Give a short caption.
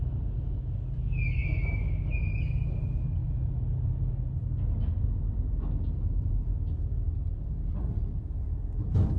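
Steady low rumble of the van's engine and tyres heard from inside the cab as it rolls slowly off a ferry.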